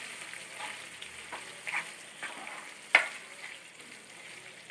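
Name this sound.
frying pan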